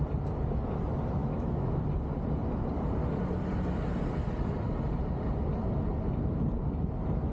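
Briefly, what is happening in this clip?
Steady low drone of a Volvo B11R coach cruising on a highway, heard from inside the front cabin. The rear-mounted six-cylinder diesel hums under a continuous rush of tyre and road noise.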